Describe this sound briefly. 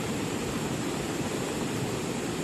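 Cold lahar flood: a volcanic mudflow of water and debris rushing down a river channel in a steady, deep, loud rush.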